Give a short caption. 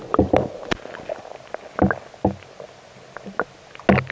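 Water knocking and splashing against a submerged action camera.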